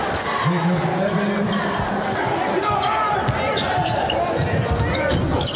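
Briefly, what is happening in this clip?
Basketball being dribbled on a hardwood court, its bounces heard as sharp knocks over the steady chatter of an arena crowd.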